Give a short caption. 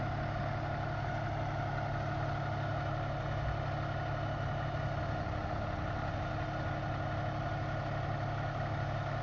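Peterbilt semi truck's diesel engine idling steadily.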